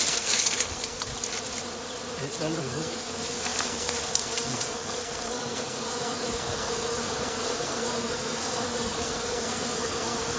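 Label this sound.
bee swarm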